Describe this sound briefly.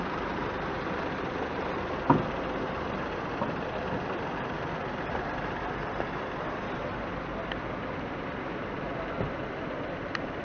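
Steady outdoor vehicle noise from a line of police cars and vans with engines running, with voices faint in the background.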